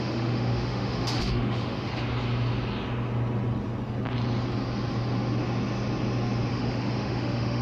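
Steady low hum with a background hiss, with a brief knock a little under one and a half seconds in and a short click about halfway through.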